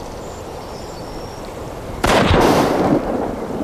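A single rifle shot about two seconds in, loud and sharp, its report echoing and dying away over about a second.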